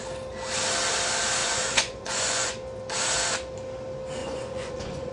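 Rotary power tool abrading the steel of a concrete mixing paddle, cleaning it to bare, shiny metal as prep for welding. A rough scraping noise comes in several bursts of under a second to about a second, with short pauses between, growing fainter near the end.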